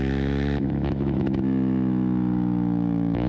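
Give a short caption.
KTM 125 Duke's single-cylinder four-stroke engine running under way, its pitch climbing as it accelerates and dropping sharply several times, as at gear changes.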